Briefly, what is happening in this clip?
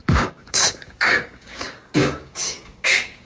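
Vocal beatboxing.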